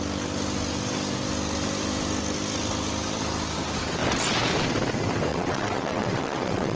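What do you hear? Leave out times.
A motorcycle engine runs at a steady speed under heavy wind rush on the microphone of a phone carried on the moving bike.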